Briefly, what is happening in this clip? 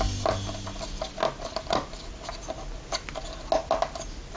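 Small hard-plastic model parts of a miniature piano clicking and tapping as they are handled and pushed into their slots: irregular light clicks and knocks.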